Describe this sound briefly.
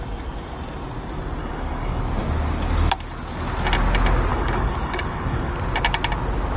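Riding noise of a bicycle over brick paving: a steady low wind rumble on the camera microphone with tyre noise and rattle.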